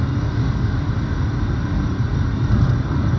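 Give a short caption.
Steady engine and road noise inside a moving car's cabin, an even rumble with no change in speed.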